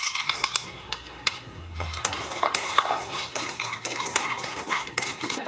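Cashew pieces clattering into a dry nonstick kadai, with a brief ringing note at the start. Then a wooden spatula scrapes and stirs the cashews around the pan in a steady run of clicks and scrapes as they dry-roast without oil.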